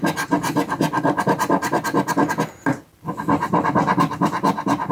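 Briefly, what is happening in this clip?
A coin scratching the silver coating off an FDJ Millionnaire scratch ticket in quick back-and-forth strokes.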